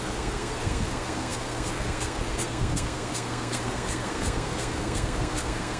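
Felt-tip marker scratching on paper in quick short strokes, about three a second, a dozen in a row beginning about one and a half seconds in, as short radiating lines are drawn.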